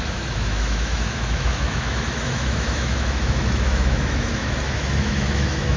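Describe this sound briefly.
City road traffic: a steady low rumble of vehicle engines and tyres, swelling now and then as vehicles pass.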